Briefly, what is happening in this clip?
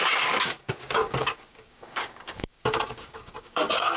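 Van Mark sheet-metal bending brake being worked to form an outside corner post from trim coil: repeated rattling and clinking of the sheet stock as it is shifted, clamped and bent, in irregular bursts, with a couple of sharp clicks.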